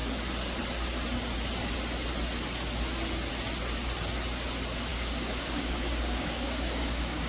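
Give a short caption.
Water pouring steadily from an artificial rock waterfall into a fish tank: an even, unbroken rush of falling and splashing water, with a low rumble underneath.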